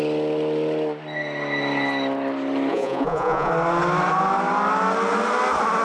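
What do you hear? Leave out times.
Hill-climb racing car engines at full throttle, the pitch climbing and dropping back at each gear change several times as cars accelerate up the course.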